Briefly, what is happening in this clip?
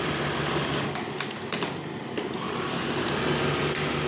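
Brother 814 buttonhole sewing machine's mechanism clattering steadily.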